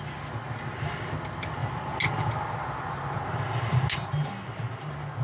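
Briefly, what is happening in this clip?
A few sharp metallic clicks and clinks as Lada Granta rear drum brake shoes, a coil spring and pliers are handled and fitted.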